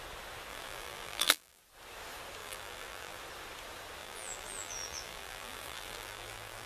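Gunmark Sabel 12-bore side-by-side shotgun's break action snapping shut on loaded shells: one sharp click a little under one and a half seconds in. A few high, falling bird chirps follow near the middle.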